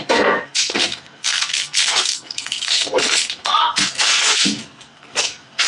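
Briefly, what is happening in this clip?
Baseball trading cards being flicked and slid against one another while being sorted by hand: a run of short, sharp snaps and rustles at irregular intervals.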